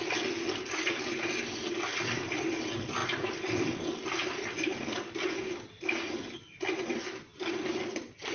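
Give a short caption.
Milk squirting from a cow's teats into a pail during fast hand milking, the streams hitting the milk already in the pail.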